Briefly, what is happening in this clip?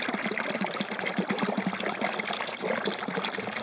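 A stream of water pouring into a shallow muddy pool, splashing and bubbling steadily.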